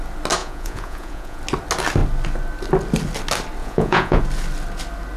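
Clear plastic shrink wrap being torn and pulled off a sealed trading card box: a run of sharp crinkles and snaps, about a dozen of them, unevenly spaced.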